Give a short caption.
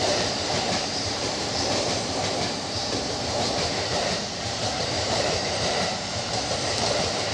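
E231-series electric commuter train pulling out and gathering speed, its wheel-on-rail noise building steadily. Wheels click over the rail joints.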